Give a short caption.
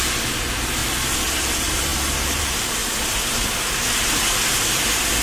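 Inside a moving car on a wet road: a steady hiss of tyres on the wet surface over a low road and engine rumble.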